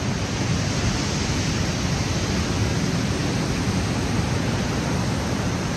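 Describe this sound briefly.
Ocean surf and wind: a steady, even rushing noise, heaviest low down, with no breaks or separate events.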